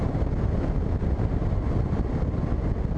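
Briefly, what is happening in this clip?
Bass boat running at speed across open water: a loud, steady rush of wind on the microphone over the outboard motor's drone and the hull cutting through the water.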